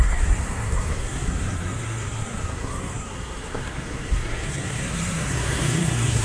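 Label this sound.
vehicle engine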